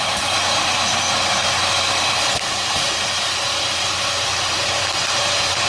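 Kanto Railway Joso Line diesel railcar moving off along the track, heard as a steady noise of the train running. A single sharp click comes about two and a half seconds in.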